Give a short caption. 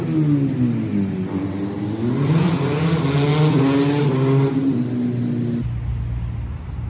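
An engine running nearby.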